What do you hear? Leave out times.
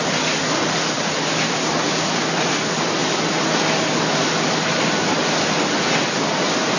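A Planeta sheetfed offset press line, modified to print metal sheets, running: steady, loud machine noise with a faint constant hum under it.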